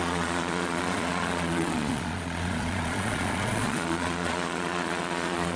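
New Holland TC55DA compact tractor's diesel engine running as the tractor drives, its engine speed rising and falling twice.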